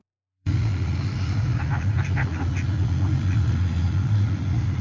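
Domestic ducks quacking a few times over a loud steady low hum, which sets in suddenly after a brief silence near the start.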